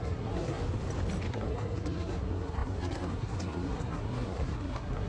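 Motorcycle engine running with a steady low rumble, along with short clicks and rustles from a bag being handled close by.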